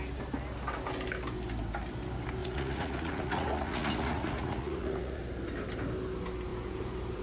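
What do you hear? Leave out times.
Heavy diesel earthmoving machinery running steadily at a low, even pitch, with scattered sharp metallic clanks and knocks throughout.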